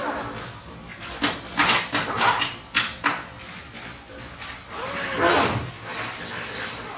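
Steel ruler sliding through the slot of a wooden beech marking-gauge block, scraping, with a quick run of sharp clicks and knocks about one and a half to three seconds in and another scrape near the end.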